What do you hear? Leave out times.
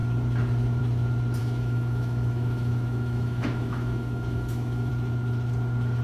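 LiftMaster 8365 garage door opener raising a Wayne-Dalton 8500 sectional garage door: a few clicks.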